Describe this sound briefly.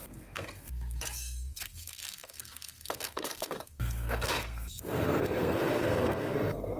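Clicks, knocks and metal clinks as a single-burner camping gas stove is fitted to a cassette gas canister and aluminium camp cookware is handled.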